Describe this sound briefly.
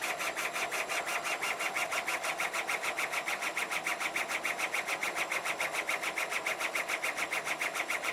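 Four-head laser cutting machine running as it cuts clear acrylic sheet: a steady machine noise made of rapid, evenly repeating pulses that hold at the same level throughout.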